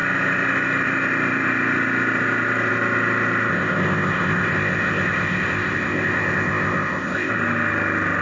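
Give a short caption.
Motorcycle engine running at a steady cruise heard from the rider's position.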